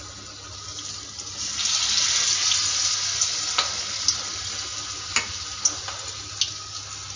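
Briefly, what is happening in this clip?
Onion pakoras deep-frying in hot oil in a kadhai.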